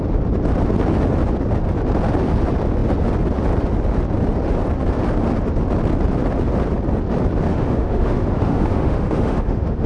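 Strong wind blowing across the microphone: a loud, steady rush with no breaks, heaviest in the low end.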